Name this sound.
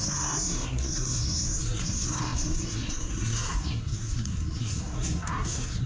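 bird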